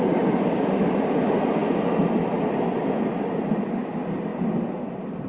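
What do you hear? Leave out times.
JR West Thunderbird limited-express electric train pulling out and gathering speed past the platform.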